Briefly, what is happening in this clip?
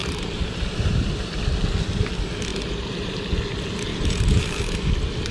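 Wind buffeting the microphone in uneven gusts, a steady low rumble with a few faint clicks over it.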